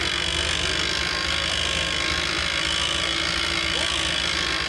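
Electric trailer winch running steadily under load, its motor and gearing reeling in the cable as it pulls a car up onto the trailer.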